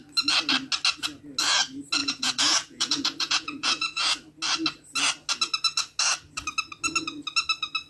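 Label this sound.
lovebird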